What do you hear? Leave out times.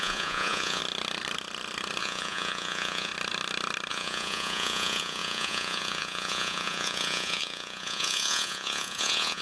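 Small riding-mower engine of a Case garden tractor running close up, rising and falling in speed, with other mower engines around it. Frequent sharp knocks and clatters from the machine running over rough dirt.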